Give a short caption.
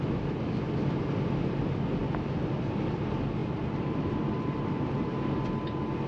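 Steady in-cab drone of a 2016 Kenworth T680 semi truck cruising at highway speed: the Paccar MX13 inline-six diesel running under a light load, mixed with tyre and wind noise.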